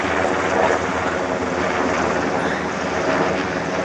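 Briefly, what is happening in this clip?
A loud helicopter flying low and slow overhead, its rotor beating steadily.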